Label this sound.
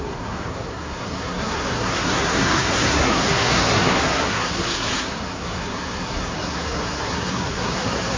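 ocean surf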